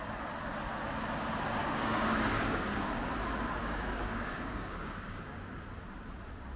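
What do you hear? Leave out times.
A road vehicle passing by on a city street.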